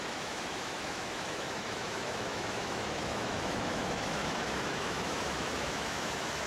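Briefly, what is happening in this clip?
Steady rush of flowing river water.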